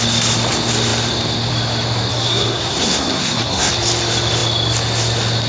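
Crickets chirping steadily in the background, with a faint steady low hum underneath and soft footsteps on grass.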